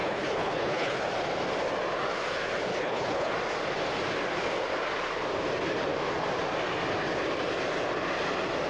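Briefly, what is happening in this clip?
Harrier GR9A jump jet's Rolls-Royce Pegasus vectored-thrust turbofan running at high power while the jet hovers. It is a loud, steady jet roar.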